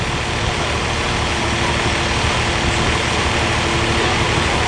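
Lockheed C-5 Galaxy's four turbofan engines heard from the ground as the jet flies its display: a steady rumble with a faint low hum running through it.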